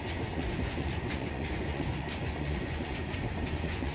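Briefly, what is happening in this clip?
A long Indian Railways freight train of open-top wagons passing close by, its wheels rumbling and clattering over the rail joints in a steady stream of knocks.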